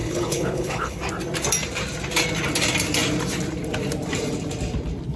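Rottweilers whining, a thin drawn-out sound that runs on with small breaks, as they wait to be fed chicken passed over the kennel fence.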